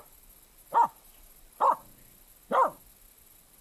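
A Finnish Spitz barks four times, about a second apart. Each bark is short and falls in pitch, and the first is the loudest.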